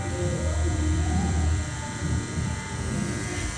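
Pen-style rotary tattoo machine buzzing as its needle works into the skin of a forearm. The buzz is strongest for about a second near the start and picks up again near the end.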